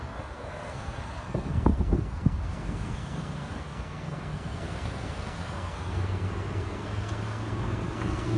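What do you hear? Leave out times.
Cars driving along a town street, with engines running and traffic noise.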